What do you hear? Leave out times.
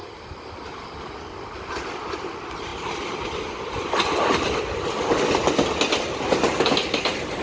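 EXO commuter train of bilevel coaches passing close by, growing louder, with a rhythmic clickety-clack of wheels over the rail joints.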